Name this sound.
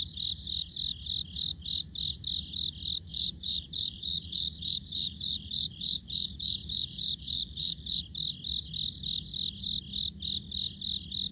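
cricket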